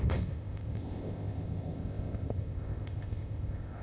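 A single sharp click of a wedge striking a golf ball off a tight fairway lie, about a third of a second in, heard from a distance. Steady wind rumbles on the microphone after it, with a faint tap midway.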